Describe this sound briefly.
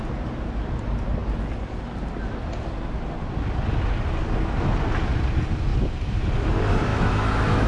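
City street traffic: double-decker buses and cars passing with a continuous rumble of engines and tyres.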